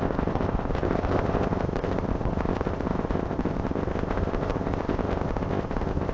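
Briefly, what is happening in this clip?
Wind rushing loudly over the microphone from a moving car, mixed with the car's road noise; a steady, unbroken rush.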